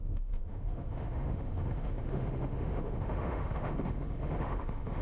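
Steady low rumble of a car driving on snow-covered roads, engine and tyre noise as picked up by a dashcam inside the cabin, with some wind buffeting. The sound changes character about half a second in.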